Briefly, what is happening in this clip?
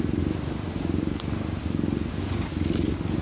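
A 15-year-old cat purring faintly while being stroked, the low purr swelling and fading with each breath.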